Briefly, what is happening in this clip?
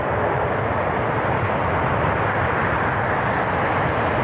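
Jet aircraft engines running: a steady, even rush of noise that does not change in pitch or loudness.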